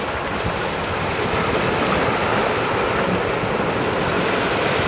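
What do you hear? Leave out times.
Harbour ambience: wind rushing over the microphone above a wash of water noise.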